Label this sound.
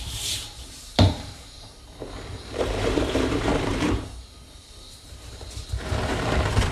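sponge in powder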